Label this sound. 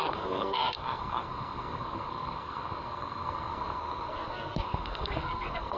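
goose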